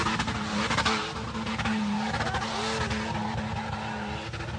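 4x4 SUV engine held at high revs as it powers through a boggy patch, its note steady apart from a couple of brief dips. The spinning wheels throw mud, which adds a dense hiss, heaviest in the first second or so.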